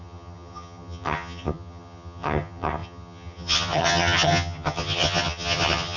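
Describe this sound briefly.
Kitchen food-prep handling sounds: scattered knocks and clicks of utensils and dishes against a wooden cutting board.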